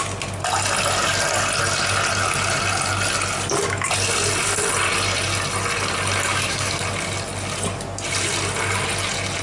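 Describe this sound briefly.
Hydrogen peroxide pouring from an upturned plastic bottle into a glass measuring jug, a steady splashing stream.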